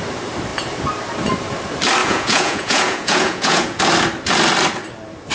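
Handheld impact wrench driving a fastener on a motorcycle front shock assembly in short trigger bursts, about seven quick rattling bursts roughly three a second, then a short pause and one more burst near the end. Steady workshop background underneath.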